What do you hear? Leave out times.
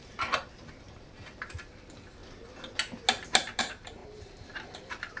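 Stainless steel exhaust stub pipes and their clamps clinking and knocking against a Triumph Scrambler 1200's header pipes as they are worked on by hand, a tight fit.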